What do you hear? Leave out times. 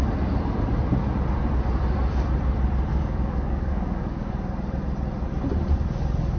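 Car cabin noise.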